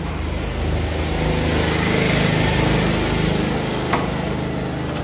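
A motor vehicle's engine running, growing louder about one and a half seconds in and then fading, with a light click about three and a half seconds in.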